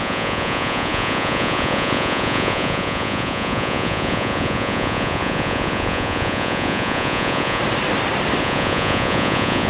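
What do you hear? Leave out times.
Sea surf washing onto a sandy beach.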